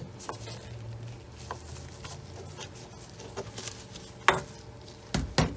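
Scattered small metallic clicks and taps of a screwdriver and gloved hands working the stop-motion screw at the centre of a Singer Featherweight 221 sewing machine's handwheel, with two dull knocks near the end.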